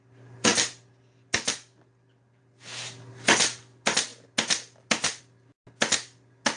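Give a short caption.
Pneumatic staple gun firing staples into the edge of a tractor seat cover.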